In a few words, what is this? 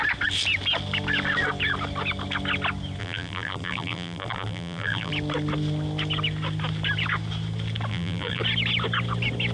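chicken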